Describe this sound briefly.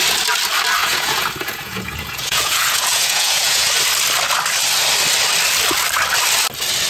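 Tap water pouring into a metal basin while hands scrub and rinse freshwater snails, the shells rattling and clicking against each other and the basin.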